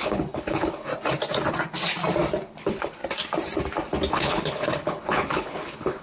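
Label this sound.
handling noise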